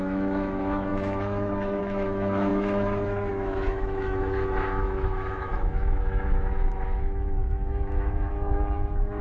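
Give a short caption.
Twin-cylinder two-stroke gas engine with tuned pipes (a DA 120) driving the propeller of a 140-inch RC Bushmaster in flight.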